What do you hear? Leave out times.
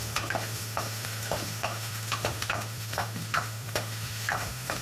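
Chopped onions tipped into hot oil in a steel kadhai, sizzling in a burst as they hit the oil and frying on steadily.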